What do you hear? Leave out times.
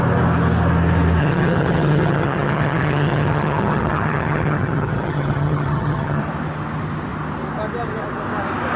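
Highway traffic passing close by.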